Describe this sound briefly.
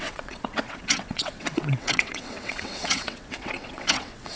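A person chewing a mouthful of saucy takeaway duck with its skin, close to the microphone: irregular crunches and wet mouth clicks.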